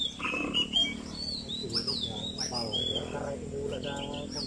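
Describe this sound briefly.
Several birds chirping and calling.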